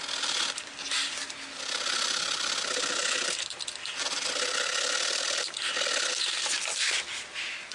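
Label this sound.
file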